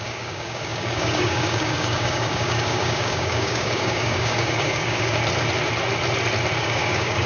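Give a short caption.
Pot of squash, moringa and chicken simmering on the stove, a steady sizzling hiss over a constant low hum.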